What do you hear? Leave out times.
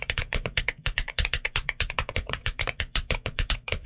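Stock Yunzii B75 75% mechanical keyboard with Leobog Graywood V3 linear switches and double-shot Cherry-profile keycaps being typed on quickly: a dense, steady stream of keystrokes with a few brief pauses.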